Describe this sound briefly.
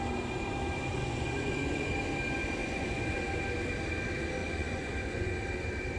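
Trenitalia E.464 electric locomotive and its Vivalto double-deck coaches passing on the rails: a steady low rumble of wheels on track.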